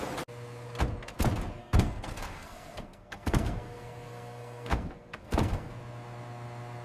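A stamping press working: a steady low machine hum broken by several heavy mechanical thunks, some in quick pairs. A busier machine noise cuts off suddenly just after the start.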